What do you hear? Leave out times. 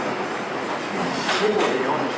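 Small restaurant's steady background noise with people talking in the background.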